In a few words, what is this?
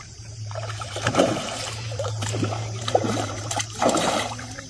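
fish splashing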